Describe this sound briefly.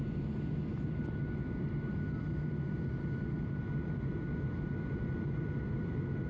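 Cabin noise of a Boeing 737 descending on approach, heard inside the cabin by the wing: a steady low rumble of engines and airflow with a steady high whine over it.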